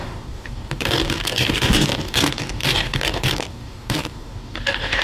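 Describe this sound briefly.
Plastic buttons, beads and sequins clicking and rattling against each other as a hand stirs and sifts them in a plastic bowl lined with cloth.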